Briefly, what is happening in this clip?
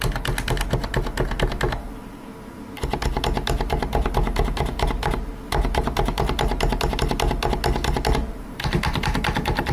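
Typing on a Vortex Cypher US1 68-key mechanical keyboard with Cherry MX Silent Red switches and PBT keycaps: a dense, rapid run of key clicks with a few brief pauses.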